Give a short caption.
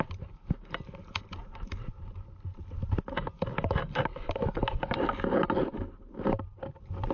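Climbing rack of metal carabiners and cams clinking, knocking and scraping against the rock as the climber moves, in an irregular run of clicks and rubs.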